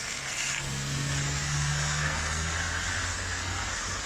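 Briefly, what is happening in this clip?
Car tyres hissing on a wet road amid steady rain.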